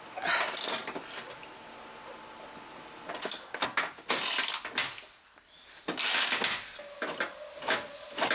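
Hand ratchet wrench clicking and metal clinking as bolts are worked loose on a van's metal seat base, in several short bursts with pauses between.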